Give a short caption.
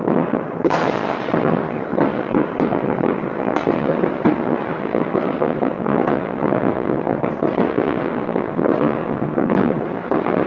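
Many distant fireworks going off across a city at once: a constant rumble of bangs and crackling pops.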